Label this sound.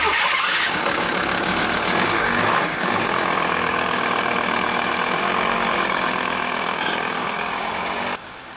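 van engine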